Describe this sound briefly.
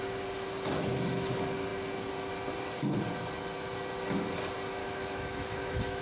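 Heavy rubber chemical hose being handled and moved, with a few dull knocks.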